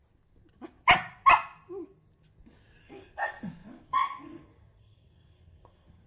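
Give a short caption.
Small fluffy white dog barking in quick bursts of two to four sharp barks, with short pauses between the bursts.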